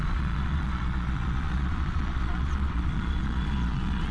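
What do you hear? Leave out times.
Tractor engine running steadily at a constant speed, a continuous low drone with no change in pitch.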